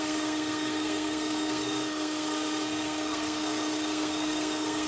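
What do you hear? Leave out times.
Electric blower drawing gas through a wood gasifier, running at a constant speed: a steady whine over a rushing of air.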